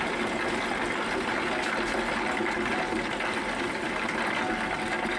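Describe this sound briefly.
A pork chop frying in hot oil in a lidded Presto electric fryer: a steady sizzle that slowly gets quieter.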